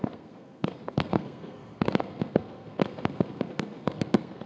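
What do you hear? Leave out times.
Starmine fireworks display: fast volleys of shell bursts bang in quick succession.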